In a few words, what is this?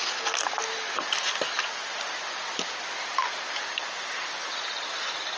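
plastic handling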